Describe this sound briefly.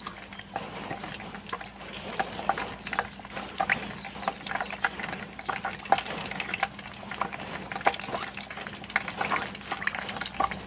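Flour-dredged chicken wings frying in hot oil.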